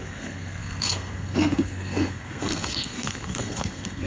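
Crinkling of a foil-lined snack bag and crunching of crunchy puffed snacks, in a series of irregular short crackles and crunches about a second in and again through the second half.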